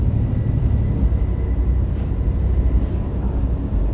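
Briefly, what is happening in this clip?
Volvo B7TL double-decker bus, its six-cylinder diesel engine running under way: a steady low drone with a faint high whine.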